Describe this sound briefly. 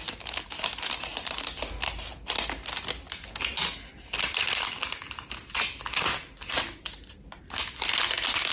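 Hands crinkling and squeezing a small plastic-foil snack sachet: dense, irregular crackling in clusters with short pauses between them.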